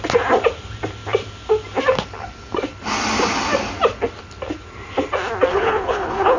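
Newborn puppies squeaking and whimpering with short high calls while they nurse, among small sharp suckling clicks. Near the end one puppy gives a longer wavering whine.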